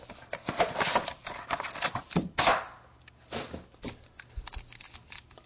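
Hands opening a cardboard trading-card box and handling the plastic-wrapped pack from inside: a run of clicks, crinkles and rustles, loudest a little over one and a half seconds in.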